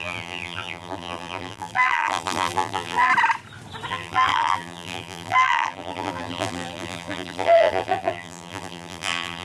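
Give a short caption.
A mixed flock of chickens and turkeys calling: steady clucking throughout, broken by loud short calls and gobbles several times in the first two-thirds.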